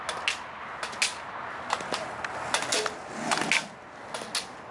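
Irregular sharp clacks of an inline skater running a slalom course: plastic slalom gates being knocked aside and ski pole tips striking the asphalt, a few a second, over the steady rolling of skate wheels.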